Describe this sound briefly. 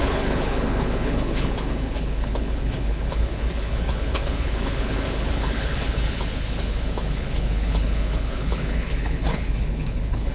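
Heavy motorhome on the move.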